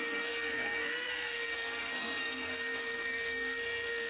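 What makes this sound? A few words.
belt sander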